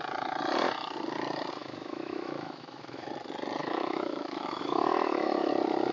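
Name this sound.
ATV engine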